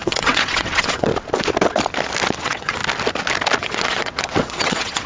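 Cardboard shipping box being opened and its packing material handled, crinkling and rustling, with irregular sharp clicks and scrapes throughout.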